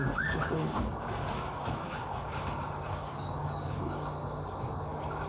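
Beagle puppies whimpering briefly in the first second, a few short rising whines, then faint outdoor background with a steady low hum.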